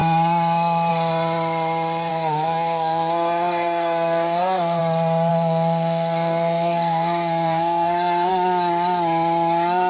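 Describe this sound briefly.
Stihl 500i, a fuel-injected two-stroke chainsaw, running at full throttle in an Alaska chainsaw mill, ripping lengthwise through a big leaf maple log. A steady, high engine note that wavers slightly in pitch now and then.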